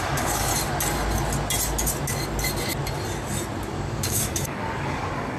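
Wire whisk scraping and clinking against the inside of a stainless steel saucepan as thick pudding is scraped out, in a run of irregular quick scrapes that stop about four and a half seconds in.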